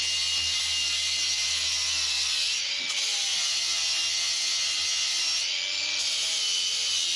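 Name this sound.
angle grinder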